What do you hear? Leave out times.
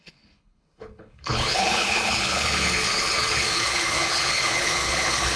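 Sharp knocks and clicks of tools and metal being handled and clamped.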